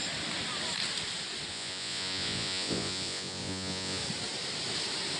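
Steady wash of sea surf against the rocks with wind on the microphone, broken by a sharp knock about half a second in and a smaller one about two and a half seconds in.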